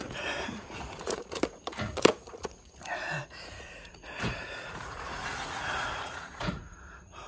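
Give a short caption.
A person breathing hard, gasping and panting in short repeated breaths, with scattered knocks and thuds from footsteps and handling of the camera.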